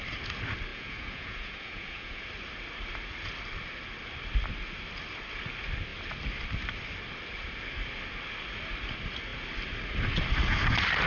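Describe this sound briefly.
Whitewater rushing steadily past a kayak running a creek rapid.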